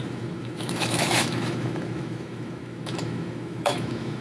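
Big ice chunks handled in a plastic zip-top bag and added to foam cups: faint crunching and rustling, with a few small clicks and one sharp click just before the end.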